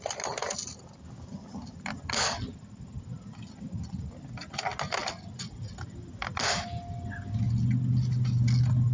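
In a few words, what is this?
airsoft gun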